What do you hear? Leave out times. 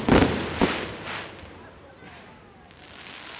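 Aerial firework shells bursting.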